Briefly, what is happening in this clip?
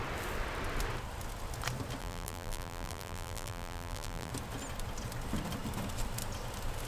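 Food being prepared by hand on wooden bowls and boards: scattered light clicks, taps and knocks of hands and utensils.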